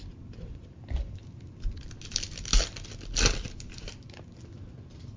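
Foil wrapper of a trading-card pack being torn open and crinkled, in two spells of tearing about one and a half and three seconds in.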